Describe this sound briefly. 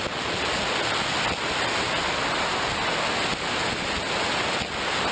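Wind buffeting the microphone of a speeding performance powerboat, over water rushing and spraying off the hull: a loud, steady rushing noise that flickers irregularly.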